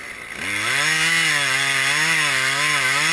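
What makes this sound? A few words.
chainsaw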